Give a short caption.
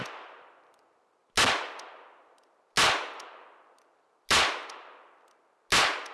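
Llama Martial .38 Special revolver firing.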